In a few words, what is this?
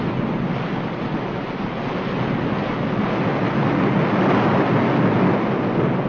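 ocean waves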